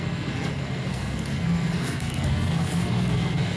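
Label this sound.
motor hum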